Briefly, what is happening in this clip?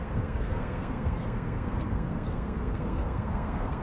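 Steady wind and road rumble on the microphone of a camera riding along on a moving bicycle, with faint sharp clicks scattered through it.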